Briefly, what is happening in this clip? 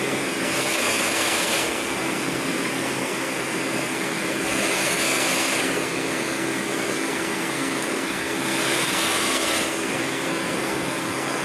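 Healthdyne Quantum PSV pressure support ventilator running.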